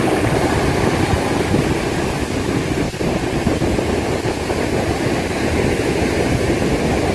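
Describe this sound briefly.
North Sea surf breaking and washing up the sand.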